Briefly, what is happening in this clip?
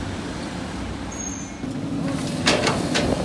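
Sany hydraulic excavator's diesel engine running steadily under load.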